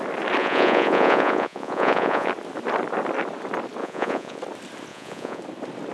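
Wind buffeting the camera microphone: a loud rushing noise that swells and fades in gusts, with a brief drop-out about one and a half seconds in.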